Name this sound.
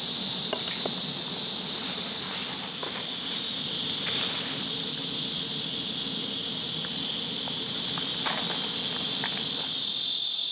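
insects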